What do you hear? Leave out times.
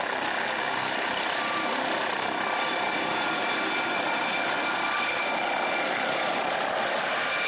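MD Explorer NOTAR helicopter lifting off and moving away, its twin turboshaft engines and main rotor at take-off power: a loud, steady rushing with a high turbine whine running through it.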